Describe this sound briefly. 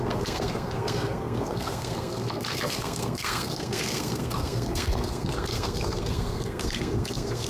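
Water poured from a plastic jug, trickling and splashing onto asphalt as it rinses a soapy patch.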